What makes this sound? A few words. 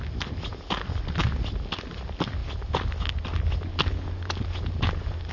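footsteps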